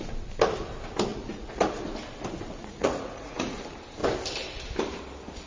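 Footsteps on a hard stairwell and tiled floor, a steady walking pace of roughly one and a half steps a second that fades toward the end. A brief hiss comes about four and a half seconds in.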